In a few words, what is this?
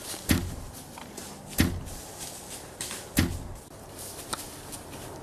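rifle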